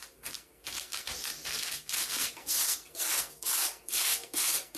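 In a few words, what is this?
spray bottle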